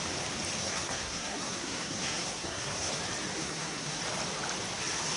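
Steady splashing and churning of pool water as a swimmer sculls face-down along the lane.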